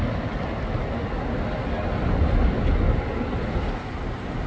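Street traffic rumbling steadily, swelling a little about halfway through.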